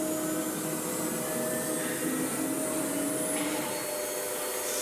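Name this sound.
CNC router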